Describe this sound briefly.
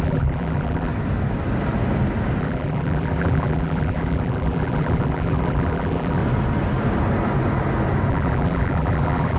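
Steady road and engine noise inside a moving car's cabin.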